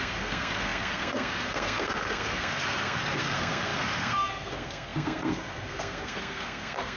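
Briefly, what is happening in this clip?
Food-preparation sounds.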